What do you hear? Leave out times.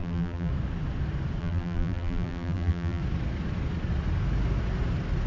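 Steady low rumble of wind on the microphone mixed with distant vehicle noise, with no single event standing out.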